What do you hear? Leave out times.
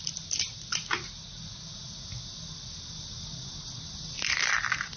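Dried Cuban oregano (Plectranthus amboinicus) leaves crackling and rustling as hands pick through them and crumble them.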